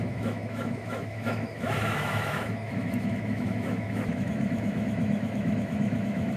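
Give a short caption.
Monoprice Select V2 (Prusa i3-style) 3D printer running a print at a sped-up 400% print speed: stepper motors and fan running with a steady mechanical hum.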